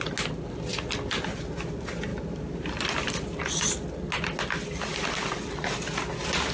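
Plastic bag of tilapia fillets crinkling and rustling as it is handled, in irregular sharp clicks and crackles.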